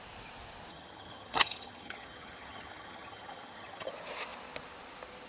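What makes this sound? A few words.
knock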